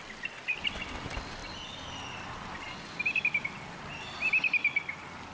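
Bald eagle calling: rapid runs of thin, high chittering notes, one about three seconds in and a louder one about four and a half seconds in, each falling slightly in pitch, with a few single chirps before them.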